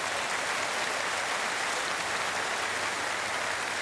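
Large theatre audience applauding steadily in response to a punchline.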